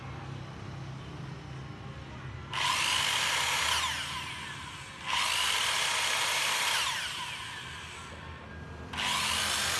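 Makita 5732C circular saw (100 V, 1140 W) run free with no cut. After a low hum, the motor starts up with a loud whine about two and a half seconds in, runs for about a second, then coasts down with falling pitch. It is switched on and coasts down a second time, then starts a third time near the end.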